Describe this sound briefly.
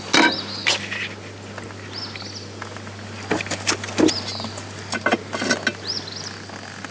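Irregular knocks, thumps and scuffs of a landed fish and landing net being handled in a small boat.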